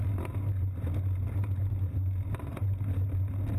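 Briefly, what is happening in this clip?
Loud, steady low rumble of wind and road vibration picked up by a GoPro action camera in its housing on a moving bicycle's seat post, with small knocks as the tyres roll over the concrete path's joints.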